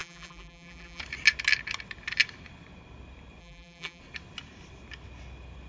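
Light plastic clicks and rattles of a Plarail toy Shinkansen car being handled and turned over: a quick cluster of clicks in the first two and a half seconds, then a few single clicks about four to five seconds in.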